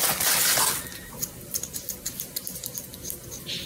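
Paper towel rustling as it is rubbed over a small glass bottle for about a second, then faint, scattered small ticks of fingertips pressing and handling the bottle.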